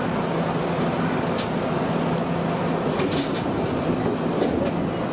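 Nagoya subway 3000 series electric train running on the line, heard from inside the leading car: a steady running rumble with a constant hum from the traction equipment, and a few sharp clicks from the wheels and track.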